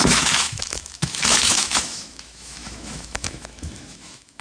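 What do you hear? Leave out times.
Plastic packaging on a parcel crinkling and tearing as it is unwrapped by hand, in irregular bursts with a few short silent pauses.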